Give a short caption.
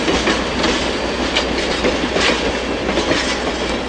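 Empty log flatcars rolling slowly, their steel wheels clicking and clanking in an uneven run of sharp knocks over a steady rolling rumble.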